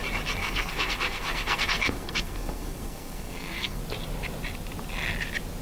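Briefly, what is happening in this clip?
Sandpaper scratching as a cut launch-lug tube's end is rubbed on it to clean it up.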